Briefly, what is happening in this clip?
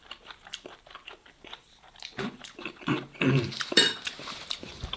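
Close-miked chewing of bread-wrapped smoked beef short rib: steady wet mouth clicks and crunching, with a few short, louder throat and mouth sounds at intervals.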